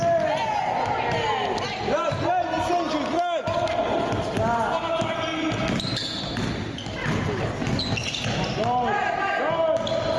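A basketball being dribbled and bouncing on a sports-hall floor during play, under steady shouting voices from the players and bench. The sound carries the echo of a large hall.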